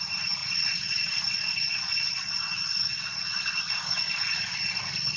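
Steady, high-pitched drone of insects, unbroken throughout, over a low, even background hum.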